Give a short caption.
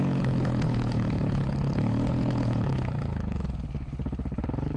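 Rally car engines revving hard and easing off over and over, the engine note climbing and falling through the gears.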